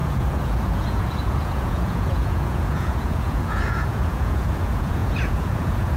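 A crow gives a single short caw about three and a half seconds in, over a steady low rumble.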